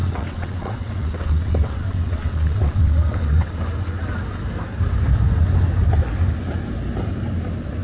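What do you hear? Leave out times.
Outdoor street ambience: an uneven low rumble that swells a couple of times, with a few sharp clicks and faint voices.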